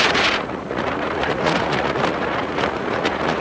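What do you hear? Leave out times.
Wind rushing and buffeting on the microphone of a camera carried on a vehicle moving at highway speed, over road and traffic noise, with irregular gusty surges.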